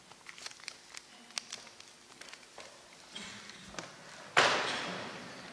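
Scattered light footsteps and small taps in a large hall, then about three-quarters of the way in a sudden loud rush of noise that dies away over about a second.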